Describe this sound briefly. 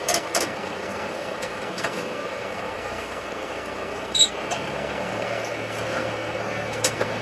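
Kubota MZ755 tractor's diesel engine running steadily while the tractor drives, heard from inside the closed cab, with frequent small clicks and rattles.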